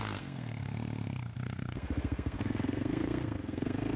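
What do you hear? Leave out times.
Sport quad (ATV) engine running under way as it is ridden, its pitch rising and falling with the throttle.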